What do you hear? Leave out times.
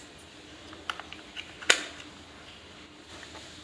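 Scattered sharp plastic clicks and rattles from a WPL D12 pistol-grip radio transmitter being handled, its battery compartment open with AA batteries in it and its cover being fitted.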